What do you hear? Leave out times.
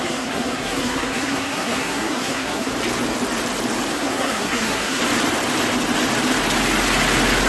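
Steady rain falling on a city street: a dense, even hiss that swells and eases.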